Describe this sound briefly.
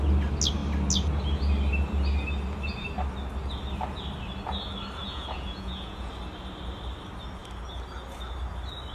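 Small birds chirping again and again.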